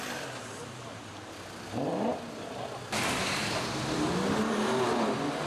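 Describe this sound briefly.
BMW E39 M5's V8 accelerating away, its pitch climbing steadily.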